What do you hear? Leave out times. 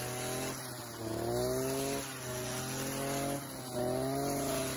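Partner two-stroke brush cutter running at high revs and cutting tall grass and weeds.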